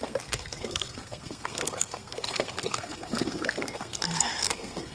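Light water trickling and lapping, with many scattered small clicks and taps.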